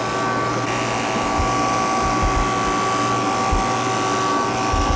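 Corded electric pet grooming clipper running with a steady hum as its blade shears through a Persian cat's coat.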